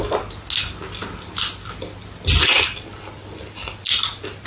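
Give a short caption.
Close-miked chewing of yam with owo soup eaten by hand: short wet smacks and clicks of the mouth at uneven intervals.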